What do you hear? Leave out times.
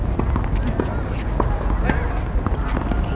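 Sounds of an outdoor hard tennis court between points: scattered short knocks of balls and shoes on the court over a steady low background, with faint distant voices.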